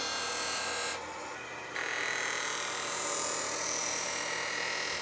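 Hockey skate blade being sharpened on a skate-sharpening grinding wheel: a steady high grinding that drops away for under a second about a second in, then again near the end.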